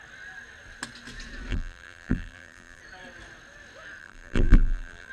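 Knocks and thumps close to the rink boards: a few sharp clacks in the first half, then a heavy deep thump about four seconds in, the loudest sound. A steady background hum runs under them.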